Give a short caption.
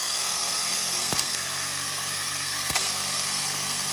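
VEX robot flywheel driven by two electric motors.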